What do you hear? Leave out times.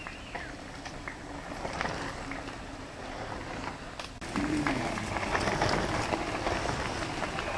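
A mountain bike passing close on a dirt and gravel trail.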